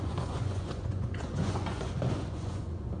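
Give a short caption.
A knife slits the packing tape and cardboard flaps of a shipping box, giving a few faint, short scrapes and taps with pauses between them.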